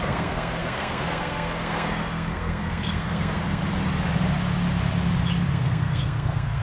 慈堤, Jinning Township - Waves and birds sound
Birds singing, Forest and Wind, Waves and tides
Zoom H2n MS+XY
金門縣 (Kinmen), 福建省, Mainland - Taiwan Border, 3 November 2014, 07:18